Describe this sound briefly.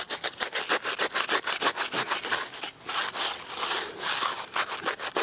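Snow being brushed off a plaque on a boulder by hand.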